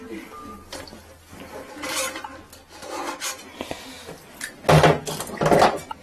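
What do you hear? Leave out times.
Scattered clinks and scraping of a tool and corrugated hose against a porcelain toilet bowl.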